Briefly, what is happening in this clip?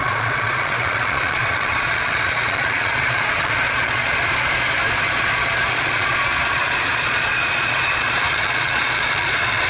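Model Class 56 diesel locomotive running as it gets its long ballast train moving: a steady mechanical sound that grows slowly louder as the train draws closer.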